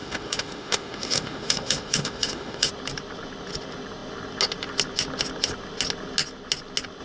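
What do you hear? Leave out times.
Kitchen knife slicing carrots on a wooden cutting board.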